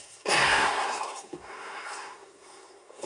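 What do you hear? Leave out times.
Power saw cutting PVC drain pipe.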